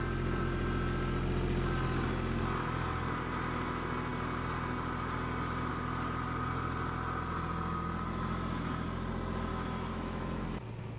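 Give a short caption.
Kubota B2261 compact tractor's diesel engine running steadily with a constant pitch while digging with the front loader.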